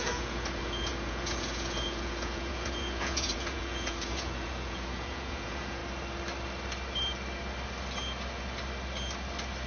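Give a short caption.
Engine-driven alfalfa silage baling and wrapping machine running steadily: a deep, even engine drone with machinery hum.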